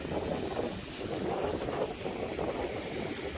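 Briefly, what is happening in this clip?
Wind buffeting the microphone.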